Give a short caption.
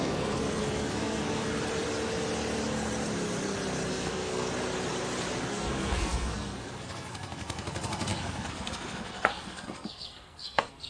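Sidecar motorcycle engines pulling up and running steadily.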